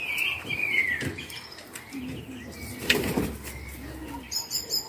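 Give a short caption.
Domestic hens calling with low clucks.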